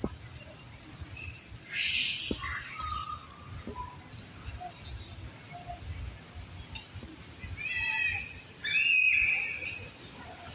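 Young long-tailed macaques squealing during rough play: two short, high-pitched squeals about seven and a half and nine seconds in, the second the loudest. A steady high insect drone runs underneath.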